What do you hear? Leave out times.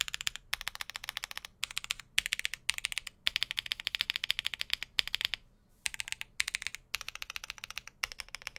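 Typing on a 60% mechanical keyboard fitted with Akko V3 Pro switches: fast runs of keystrokes.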